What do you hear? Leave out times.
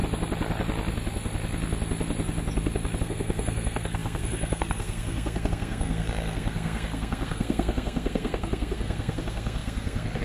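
An aircraft running close by: a steady, rapid throbbing over a low drone.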